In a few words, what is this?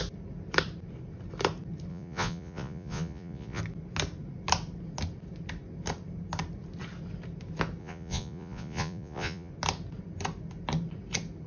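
slime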